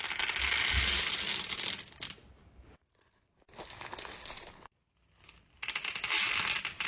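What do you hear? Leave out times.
Pearl beads poured from clear plastic bags into a clear plastic compartment organiser box, a clattering rattle mixed with the crinkle of the bags.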